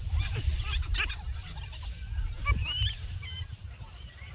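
Scattered short shouts and whoops from people, over a steady low rumble of wind and movement on the microphone.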